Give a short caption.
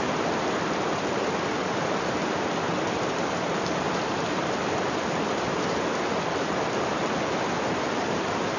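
Steady rain falling, an even hiss that does not change, with faint scattered drop patter.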